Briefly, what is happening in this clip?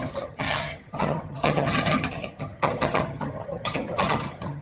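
Crawler excavator's diesel engine running low and steady as the machine climbs onto a lowboy trailer.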